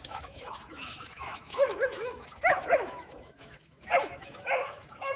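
Dogs play-fighting, giving short whining yips and barks in two bunches, about one and a half seconds in and again from about three and a half seconds in, over a faint crackle of movement.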